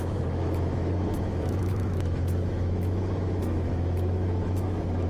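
Helicopter in flight: a steady low drone of engine and rotor.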